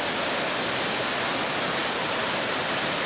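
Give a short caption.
A large waterfall's falling water rushing as a steady, unbroken roar.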